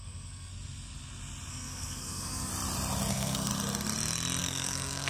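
The Saito 84 three-cylinder four-stroke radial engine of a large radio-controlled Hawker Sea Fury model, turning a 25x12 propeller, running at speed on a low pass. The engine note grows louder to a peak about three seconds in, then drops in pitch as the plane goes by.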